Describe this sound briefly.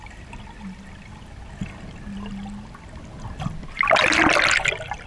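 Underwater sound picked up by a camera beside a freediver: faint water noise.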